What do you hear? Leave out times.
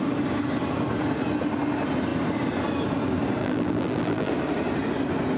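BNSF GE C44-9W locomotive sounding its horn for a grade crossing: a long blast, a short blast.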